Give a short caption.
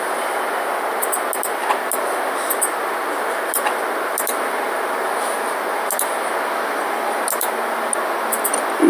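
Computer mouse button clicking: sharp, irregular clicks, many in quick pairs, over a faint steady hiss.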